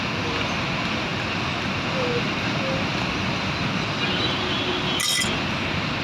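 A small stainless-steel utensil clinks once, briefly, about four and a half seconds in, over a steady background hiss; the sound cuts off suddenly near the end.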